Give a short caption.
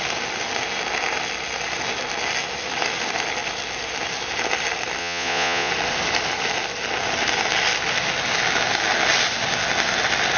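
Stick (shielded metal arc) welding with a 1/8-inch 6010 electrode: the arc crackles and sputters steadily as a root pass fills the gap between the beam's web and flange.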